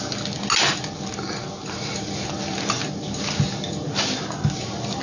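Wooden rolling pin rolling out pizza dough on a silicone pastry mat: faint rolling with a few light knocks and clicks, the sharpest about half a second in.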